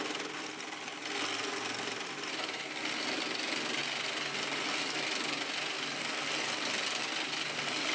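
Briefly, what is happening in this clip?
3D-printed plastic pericyclic (nutating) bevel gearbox driven by a DC motor, running with a busy mechanical whir and rattle of the wobbling gear's meshing teeth.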